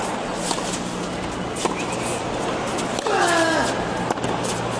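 Tennis rally on a hard court: four sharp ball strikes about a second apart, over a hushed stadium crowd and a steady low hum. Right after the third strike, about three seconds in, a voice calls out briefly, falling in pitch.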